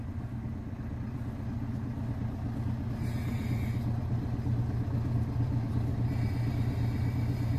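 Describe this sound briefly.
JR diesel railcar's engine running with a steady low hum, growing louder as the car pulls in and stops alongside. Faint high-pitched squeals come in a few times.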